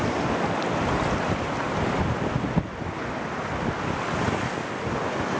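Shallow surf washing in over a sandy beach, with wind buffeting the microphone in an uneven low rumble.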